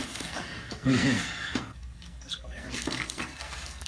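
A sharp click right at the start, then a person's short laugh about a second in, followed by a few faint handling clicks.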